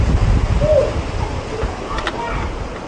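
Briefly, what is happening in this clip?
A bird calling with a few short, low hooting coos and a couple of higher notes.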